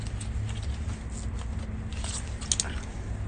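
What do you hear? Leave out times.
Scattered sharp metallic clicks and taps from a ratchet and T30 Torx socket being handled and fitted onto bolts.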